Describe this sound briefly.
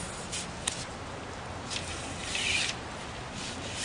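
Nylon tent fabric rustling and rubbing in several swishing bursts as a dome tent is clipped to its poles and raised.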